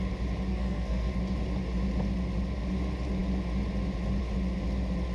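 Truck engine running steadily while driving, heard from inside the cab as an even low rumble.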